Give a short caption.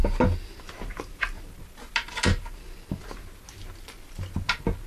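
Knocks and clicks of a plastic project box and a metal support bracket handled on a wooden table while a screw, washers and a nut are fitted to join them.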